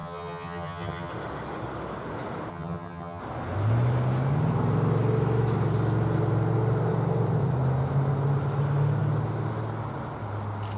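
A motor vehicle's engine running close by: it comes up sharply about three seconds in, holds a steady low note for about six seconds, then eases off near the end over a low background hum.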